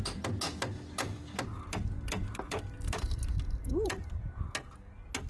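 Hammer tapping a blade wedged under a fibreglass deck step, repeated sharp metallic taps about two to three a second with a short pause partway through, to cut through the caulk bedding and free the step.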